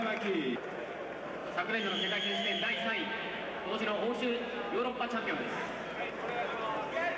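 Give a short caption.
Speech only: a man giving commentary on a wrestling match in a foreign language.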